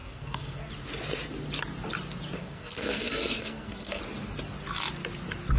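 A person biting and chewing a whole tarantula: crunching with wet mouth clicks, and a longer slurp about two and a half seconds in. A much louder low rumble comes in about five and a half seconds in.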